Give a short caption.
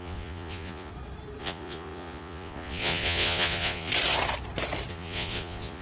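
Packaging being unwrapped by hand: paper and cardboard rustling and crinkling in irregular bursts, with scattered small clicks.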